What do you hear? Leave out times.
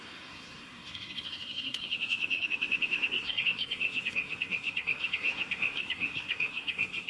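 A bird calling in a long run of quick, repeated high chirps.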